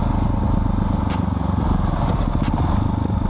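Husqvarna 701's single-cylinder four-stroke engine running through an Arrow aftermarket exhaust under way, holding a steady pitch.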